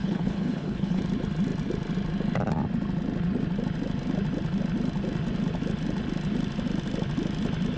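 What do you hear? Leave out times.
Small boat outboard motor running steadily at a constant speed, loud and close to the microphone.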